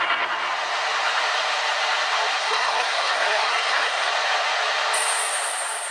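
Drum and bass track in a beatless breakdown: the drums drop out, leaving a steady wash of filtered noise. A thin high shimmer joins near the end.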